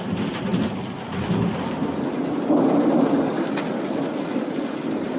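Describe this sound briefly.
Heavy rain falling steadily.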